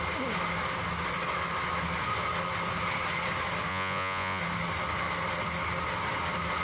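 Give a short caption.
Electric pig-feed mixing machine running with a steady hum while freshly mixed feed is discharged through its chute into a sack.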